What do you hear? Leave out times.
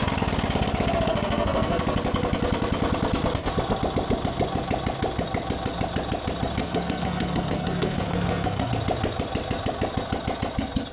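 Kawasaki FE350D single-cylinder petrol engine running with its firing pulses clearly heard.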